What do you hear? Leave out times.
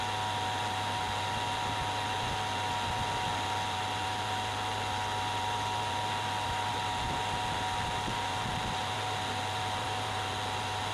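Hafco AL336 metal lathe running with its three-jaw chuck spinning: a steady machine whine.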